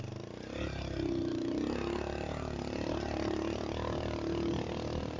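Motorcycle taxi's engine running under load as it climbs a muddy dirt track, heard from the pillion seat; it gets louder about a second in and then holds steady.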